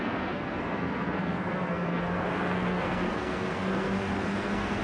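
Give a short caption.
Sport motorcycle engine heard from the rider's seat on the move. Its pitch rises and falls with the throttle through the ride, under heavy rushing wind noise.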